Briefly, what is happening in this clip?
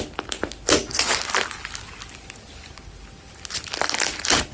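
Sticky glossy slime being stretched, pressed and poked by hand, giving wet squishing and irregular sharp crackling pops as air pockets burst.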